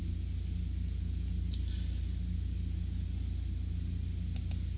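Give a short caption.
Steady low electrical hum with hiss in the recording chain, broken by a handful of isolated sharp clicks from a computer mouse.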